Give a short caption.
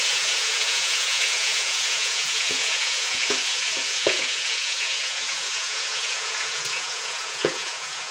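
Yogurt-marinated chicken pieces sizzling in hot oil in a stainless-steel wok.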